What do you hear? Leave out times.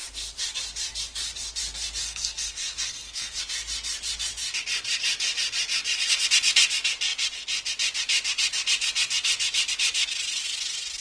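Sandpaper rubbing back and forth on the steel blade of a Solingen pocket knife.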